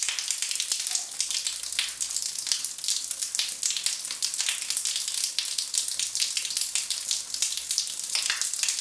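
A steady crackling hiss, dense with fine clicks and pops.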